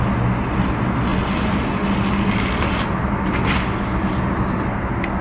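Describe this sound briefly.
Light rustling and scraping of hands handling rice-covered nori on a bamboo rolling mat, with a few brief ticks, over a steady low hum.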